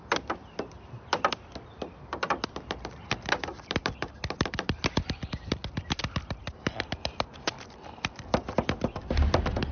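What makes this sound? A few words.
knocks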